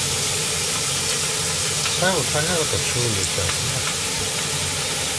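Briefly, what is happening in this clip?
Pork, eggplant and vegetables sizzling steadily as they fry in oil in a frying pan.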